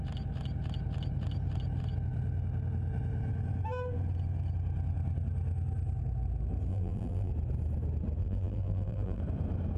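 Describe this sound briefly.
Irish Rail GM 071-class diesel locomotive (EMD 645 two-stroke engine) drawing near and passing close by.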